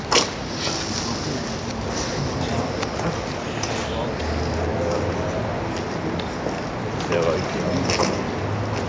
COUCOU LES NAUFRAGES ! fuck your brain - fuck your brain
COUCOU LES NAUFRAGES !